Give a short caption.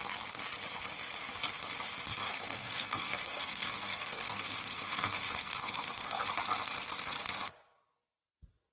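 Stick welding arc from an E6013 electrode laying a bead that joins rebar to a steel plate.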